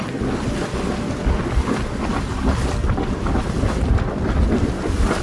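Steam vent in a mud pot hissing, with wind buffeting the microphone, making a loud, steady rushing noise.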